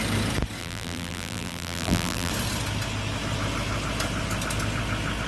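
Chevrolet Silverado 2500 HD pickup's engine idling steadily, with two sharp knocks, one about half a second in and another about two seconds in.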